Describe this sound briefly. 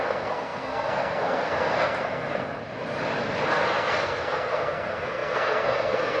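Airbus A300-600ST Beluga's two General Electric CF6-80C2 turbofans on final approach and landing.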